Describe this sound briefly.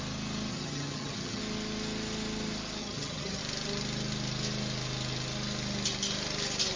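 Lawn mower engine running steadily under load, its pitch wavering slightly.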